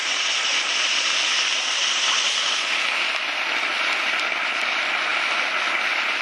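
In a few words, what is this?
water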